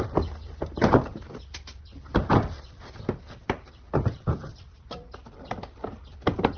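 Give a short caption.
Plastic front wheel arch liner of an Audi A3 being worked loose and pulled out of the wheel arch by gloved hands: irregular knocks, scrapes and rustling of flexing plastic.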